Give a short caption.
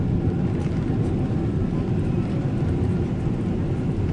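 Cabin noise of a Boeing 777-300ER rolling out on the runway after touchdown: a steady low rumble of its GE90 engines, airflow and wheels with a faint whine.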